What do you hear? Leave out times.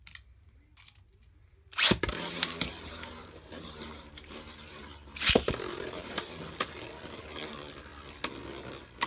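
Beyblade spinning tops in a plastic stadium.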